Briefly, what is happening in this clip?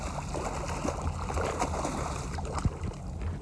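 Hooked bluefish thrashing at the water's surface beside the boat, splashing.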